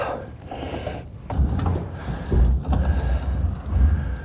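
Handling noise of a car's steel fuel tank and its lines being worked loose. A loud scrape falling in pitch opens it, followed by irregular low knocks and rubbing.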